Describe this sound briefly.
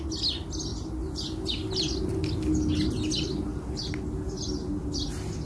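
Small birds chirping rapidly and continuously, many short falling notes, over a steady low hum.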